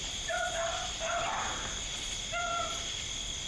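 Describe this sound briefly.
Beagles baying in the distance as they run a rabbit: short yelping notes in scattered bursts, over a steady chorus of crickets.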